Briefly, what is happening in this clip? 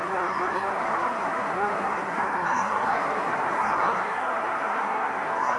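A steam-hauled train, a rebuilt Bulleid Pacific locomotive, running at speed on the main line: a steady rush of noise.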